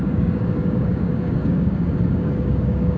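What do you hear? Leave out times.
Steady drone of an airliner cabin in flight, the engines and rushing air running evenly with a faint constant hum on top.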